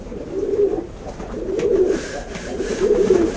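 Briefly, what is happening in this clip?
Several domestic pigeons cooing in their loft: low, warbling coos overlapping one after another with short gaps.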